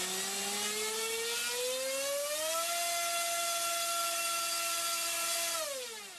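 NTM PropDrive 3536 1800 kV brushless outrunner motor spinning an APC 7x6 gas propeller on a thrust test rig, its whine rising steadily as it is throttled up over about three seconds, holding steady at full throttle for about three seconds, then winding down near the end. The full-throttle run is pushing close to 1.8 kg of thrust.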